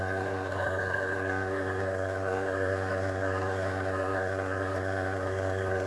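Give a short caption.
Portable 12-volt dual-piston air compressor switching on abruptly and running steadily at an even pitch, inflating a 4x4 tyre as the pressure builds.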